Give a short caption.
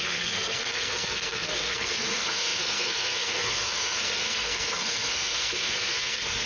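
Potato chunks and sliced onions sizzling in hot oil in a pot as they are stirred.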